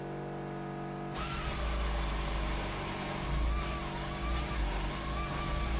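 Handheld pneumatic nibbler cutting through steel plate along a curve, starting about one and a half seconds in with a loud, steady buzzing noise. Before it, a steady hum is heard.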